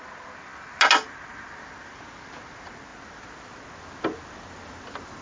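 Knipex all-plastic snipe nose pliers working parts in an electrical panel: one sharp double click about a second in, then a fainter click and a faint tick later on.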